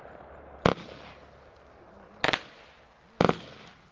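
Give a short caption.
A 49-shot firework cake firing shot after shot.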